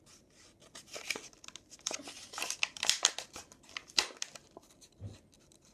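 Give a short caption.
Cardboard-and-plastic blister packaging of a Hot Wheels toy car being torn open by hand.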